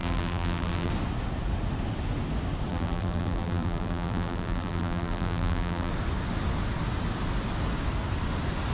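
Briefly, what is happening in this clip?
Whitewater waterfall and rapids on a mountain river, a loud, steady rushing of falling water.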